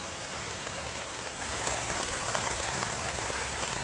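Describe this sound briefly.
Steady rain falling on asphalt pavement, an even hiss of drops.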